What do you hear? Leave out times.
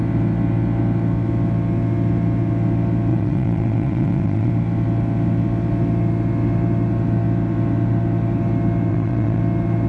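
Steady drone of a Boeing 767-300ER's turbofan engines and airflow, heard from inside the cabin in flight: a constant low hum with fainter steady whine tones above it and no change in level.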